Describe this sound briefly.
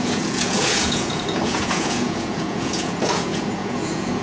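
Hands rubbing a dry salt cure into a raw pork ham in a plastic container.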